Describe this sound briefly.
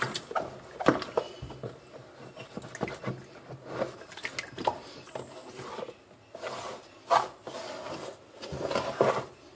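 A hand scrubbing and wiping water around the plastic drum of a twin-tub washing machine's spin dryer: water swishes and splashes among irregular rubbing strokes.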